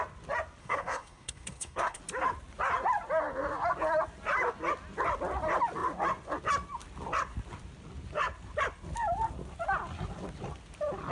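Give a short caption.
A pack of hunting dogs, dogos Argentinos and pit bulls, barking in rapid, excited volleys while baying a wild boar.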